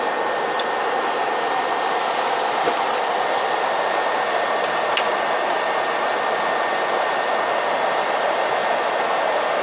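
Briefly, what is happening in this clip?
Steady rushing air from a coach's cabin ventilation, heard inside the bus, with a faint high steady whine.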